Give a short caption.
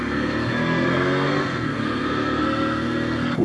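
Motorcycle engine accelerating.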